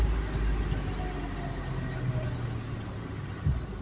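Car engine and road rumble heard from inside the cabin while driving slowly, a low rumble that eases off over the first second or so. There is a brief knock near the end.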